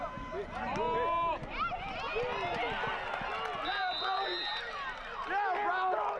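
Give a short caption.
Many overlapping shouting voices of players, coaches and onlookers at a football game, with no clear words.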